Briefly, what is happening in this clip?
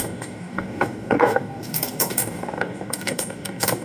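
Small metal clicks and clinks of steel scroll legs, bolts and nuts being handled and fitted against a square steel tube post.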